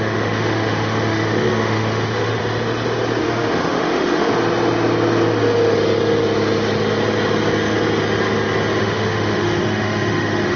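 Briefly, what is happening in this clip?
Heavy snow-clearing machinery running steadily, a continuous engine hum with a few tones that drift slightly in pitch.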